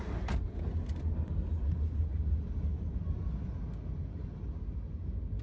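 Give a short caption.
Freight train of loaded hopper cars and tank cars rolling past: a steady heavy rumble of steel wheels on rail with clattering.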